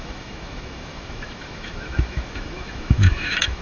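Steel zipline carabiners clinking and clicking as they are handled on the cable trolley: a few soft knocks, then a short run of sharp metallic clicks about three seconds in.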